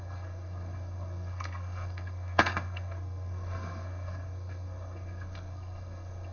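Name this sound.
tabletop knock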